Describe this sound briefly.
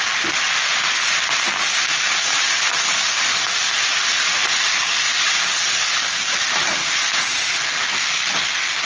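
Veggie fried rice sizzling steadily in a nonstick skillet as it is stir-fried, just after soy sauce has gone in. A slotted spatula scrapes and taps the pan at irregular moments.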